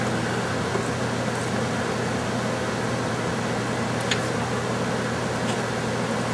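Steady background hiss with a faint low hum, and a single faint tick about four seconds in.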